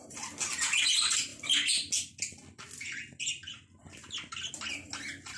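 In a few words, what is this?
budgerigar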